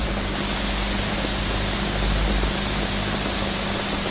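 Steady rain, an even constant hiss, with a low steady hum underneath.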